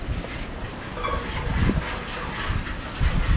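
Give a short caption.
Wind buffeting the camera's microphone in gusts.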